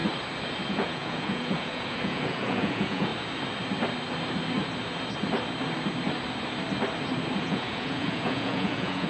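A live rock band playing loud, with electric bass, guitar and drums, recorded close to the stage amplifiers so the sound is a dense, distorted wash with the drum hits poking through.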